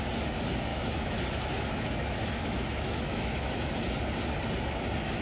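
Express train of LHB passenger coaches crossing a steel girder railway bridge at high speed: the wheels and bogies make a loud, steady running noise on the bridge, with a faint steady ringing tone above it.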